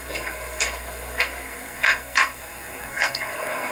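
A drawer of a fitted van workbench being pulled open by its handle, with about six sharp clicks and knocks from the drawer catch and runners, the loudest about two and a half seconds in.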